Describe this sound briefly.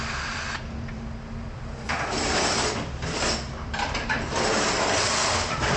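Stainless steel pans knocking and scraping against a steel sink while being scrubbed in soapy water, over a steady mechanical hum of kitchen machinery.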